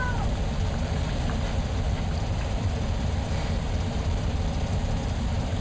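A cat's short meow, rising then falling in pitch, right at the start, over a loud, steady, rumbling noise.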